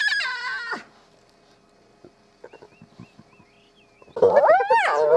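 Spotted hyenas calling at their den. A long, high-pitched call levels off and stops about half a second in. After a quiet pause, loud calls that rise and fall in pitch break out near the end.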